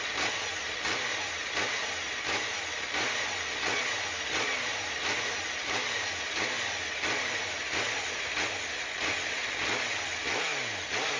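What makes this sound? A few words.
motorcycle exhaust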